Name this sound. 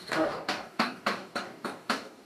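pen on whiteboard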